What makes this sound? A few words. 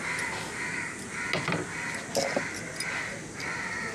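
crow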